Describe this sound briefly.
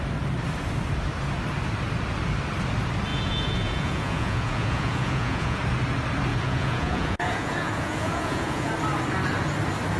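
Steady city road-traffic noise, a continuous low rumble of engines and tyres.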